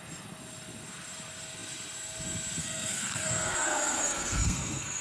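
Twin 50 mm 12-blade electric ducted fans of an RC A-10 Warthog jet whining as the model flies past. The whine grows louder and drops slightly in pitch about four and a half seconds in. A low thump comes near the end.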